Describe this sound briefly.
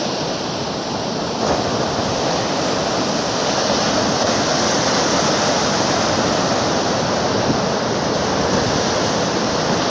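Rough, storm-swollen sea: heavy waves breaking and washing up the shore in a continuous rush of surf.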